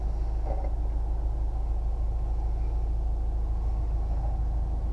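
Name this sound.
car engine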